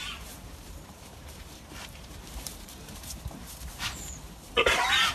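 Zwartbles sheep bleating: a short, fainter call near the start, then one loud wavering bleat about four and a half seconds in.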